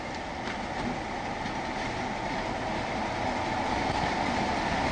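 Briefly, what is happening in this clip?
BR Class 45 'Peak' diesel locomotive 45132, its Sulzer twin-bank twelve-cylinder engine running as it moves light during a run-round.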